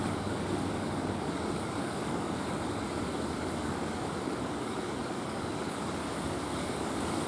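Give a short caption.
Steady rush of waves breaking in the surf at a rocky river mouth.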